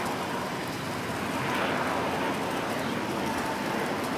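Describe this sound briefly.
Outdoor city ambience.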